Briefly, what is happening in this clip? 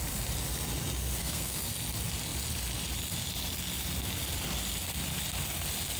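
Wood fire burning in a small portable box stove with a chimney pipe: a steady low rush of the fire drawing.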